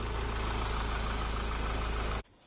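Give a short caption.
A vehicle engine running steadily with a deep rumble. It fades in.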